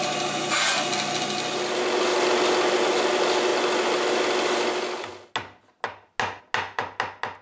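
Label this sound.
drill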